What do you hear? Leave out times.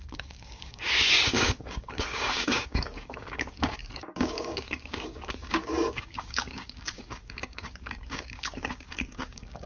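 Close-miked wet chewing and crunching of spicy Korean meat dishes (chicken feet, pork cartilage, intestines), with rapid sticky mouth clicks and smacks.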